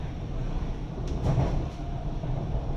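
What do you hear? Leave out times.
MTR East Rail line R-Train running, heard from inside the passenger car: a steady low rumble of wheels on the track.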